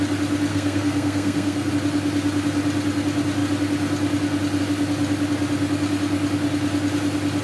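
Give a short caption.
A machine motor running with a steady, unchanging hum, with a few faint clicks from work at the wheel hub.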